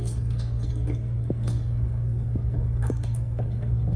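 Water poured from a plastic bottle into plastic cups, a faint trickle and splash with a few light clicks of the bottle, over a steady low hum.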